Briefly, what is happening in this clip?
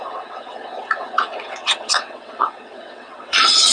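Light crackling of oil in a frying pan.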